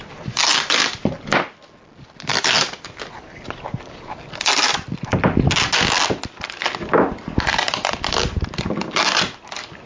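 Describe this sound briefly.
Clear packing tape being pulled off its roll and crumpled by a monkey.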